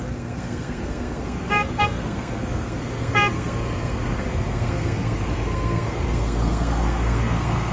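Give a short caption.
Diesel tractor engines running as a line of tractors drives past on a wet road.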